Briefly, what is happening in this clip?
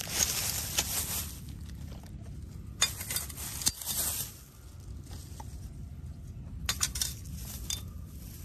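Metal litter-picking tongs clicking and clacking as they grab litter, with rustling and crinkling of styrofoam and plastic bags. A handful of sharp clicks are spread through.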